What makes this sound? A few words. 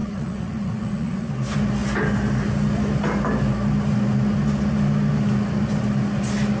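welder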